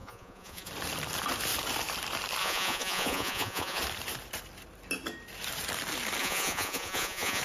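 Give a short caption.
Newspaper and bubble-wrap packing crinkling and rustling in stretches as crystal stemware is unwrapped by hand, with a few light glass clinks as glasses are set down.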